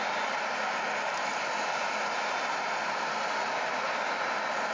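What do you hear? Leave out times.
Airbus A380's four jet engines running at low taxi thrust: a steady, even jet noise with a faint constant whine and no change in level.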